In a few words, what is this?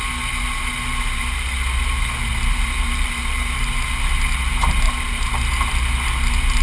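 truck engine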